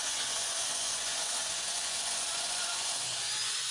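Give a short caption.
Angle grinder converted to a chainsaw, its motor running steadily with the chain cutting lengthwise through a log.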